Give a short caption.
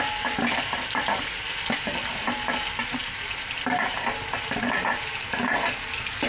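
Tomatoes, garlic and curry leaves frying in oil in an aluminium kadhai while being stirred.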